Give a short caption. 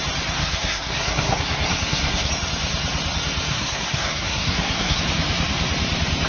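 Large sawmill band saw running steadily as its blade rips through a Sonokeling (Indonesian rosewood) log, cutting it into slabs: a constant machine drone with the hiss of the blade in the wood.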